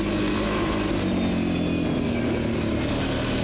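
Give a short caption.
Kawasaki KFX 700 quad's V-twin engine running as it is ridden, its pitch rising and falling with the throttle.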